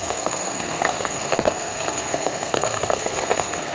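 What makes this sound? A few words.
ambience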